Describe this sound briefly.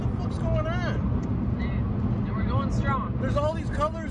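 Steady low hum of a car with its engine running, heard from inside the cabin, with a few short bursts of voice over it.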